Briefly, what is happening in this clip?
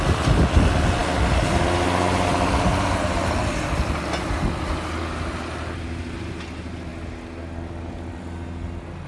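John Deere 7530 tractor's six-cylinder diesel engine working hard as it climbs the silage clamp pushing grass with a buckrake.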